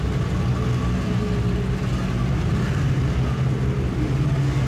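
Outboard engines of several T-550 racing boats running together in a steady low drone.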